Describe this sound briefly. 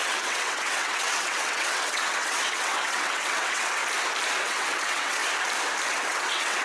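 Audience in a large hall applauding steadily and continuously.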